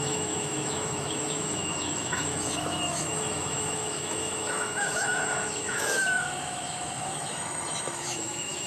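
A rooster crowing: one long drawn-out call about four seconds in that cuts off sharply, with another crow starting near the end. A steady high-pitched whine runs underneath.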